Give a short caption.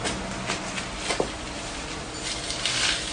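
Glazed ceramic cups being handled on a concrete floor: small clinks as they are picked up and set down, and several short scraping and rubbing sounds against the ware.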